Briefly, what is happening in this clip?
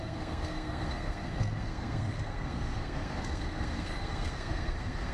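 Stadler Minsk B85300M low-floor tram pulling away on its track: a steady running rumble with a thin, constant high whine and a few faint clicks.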